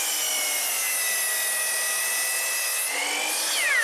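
Hitachi C12LSH sliding compound miter saw running at full speed with a high whine, its blade cutting through a wooden board. The pitch sags about a second in as the blade takes the load, and recovers near three seconds. Near the end the motor is switched off and the whine falls away as the blade spins down.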